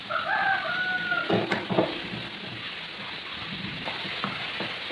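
A few sharp knocks and clicks of a steel bar clamp being slid into place and tightened against a plywood jig on a wooden workbench, the loudest about one and a half to two seconds in, with fainter clicks later. A rooster crows once in the background near the start, one call of about a second.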